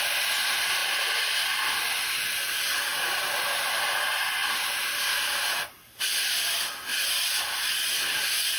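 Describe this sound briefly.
Gravity-feed airbrush spraying black paint in a steady hiss of air.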